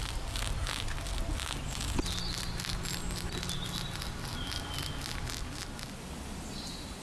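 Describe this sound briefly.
Soft crinkling and irregular clicks of a plastic piping bag being squeezed as whipped cream is piped out.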